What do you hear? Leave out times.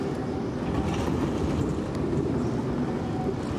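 Electric city trams running on street track.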